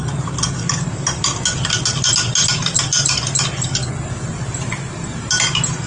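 A spoon stirring an orange drink in a glass tumbler, clinking repeatedly and irregularly against the glass, over a steady low hum.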